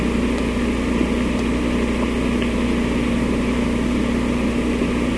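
Steady hiss with a low, even hum from an old 1957 recording's background noise. Nothing else stands out.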